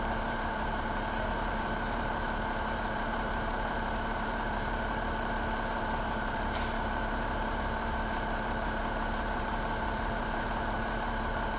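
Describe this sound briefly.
Cummins ISX15 inline-six diesel engine idling steadily on a run stand.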